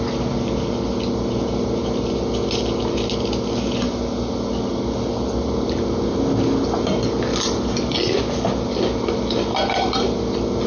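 Eating at the table: a spoon clicking and scraping on a plate and a crisp cracker crunching, in scattered short sounds that come thicker in the second half, over a steady low hum.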